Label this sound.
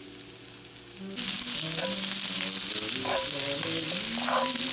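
frying butter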